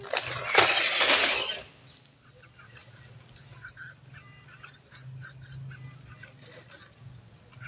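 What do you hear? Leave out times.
Crackling and rustling of dry leaves and dirt, with many small clicks.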